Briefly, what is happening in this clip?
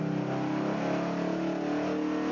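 Custom-built Ford 347 stroker small-block V8, built on a Boss 302 block with forged internals and a Holley carburetor, running on an engine dynamometer.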